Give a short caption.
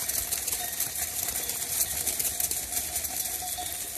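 Bells on a passing flock of sheep, clinking and ringing without a break over a dense patter of small clicks.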